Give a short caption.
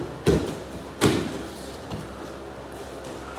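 Thuds and slaps of aikido practitioners being thrown onto tatami mats and taking breakfalls, with feet stepping hard on the mats. The sounds come as a scatter of single impacts.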